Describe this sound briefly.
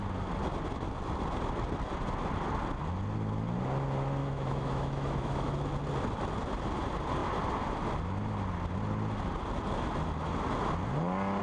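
Chevrolet Camaro engine accelerating and easing off again and again, its pitch rising and falling with each pull.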